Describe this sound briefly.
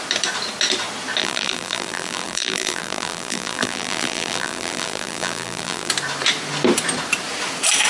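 Irregular light clicks and taps of small metal and plastic airsoft gas magazine parts being handled and worked into place by hand.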